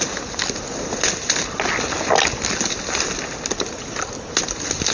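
Dry reed stems crackling and rustling as they are pushed aside while walking through a reed bed, with irregular sharp snaps and brief swishes; the sharpest snap comes about four and a half seconds in.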